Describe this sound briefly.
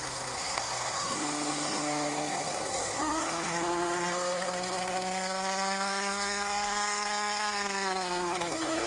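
Racing kart engine heard on board at racing speed, its note climbing steadily along the straights and dropping sharply several times as the kart slows for corners.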